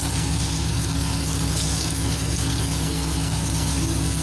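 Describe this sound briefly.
Chopped okra sizzling steadily in hot oil in a kadhai as a silicone spatula stirs it, the okra almost fried crisp. A steady low hum runs underneath.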